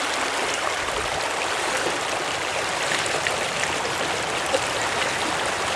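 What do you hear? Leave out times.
Shallow rocky creek running steadily: a constant rush of water over stones.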